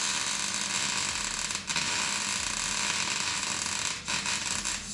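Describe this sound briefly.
Angle grinder working steel.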